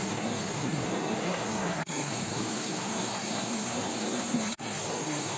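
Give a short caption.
High-pressure washer spraying water into a car's engine bay, rinsing off engine-cleaning chemical. The steady spray hiss runs over the pump's hum.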